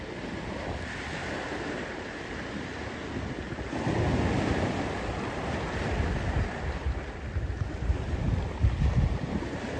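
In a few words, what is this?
ocean waves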